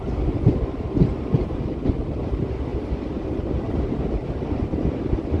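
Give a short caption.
Hyderabad MMTS suburban electric train running on the rails: a steady low rumble.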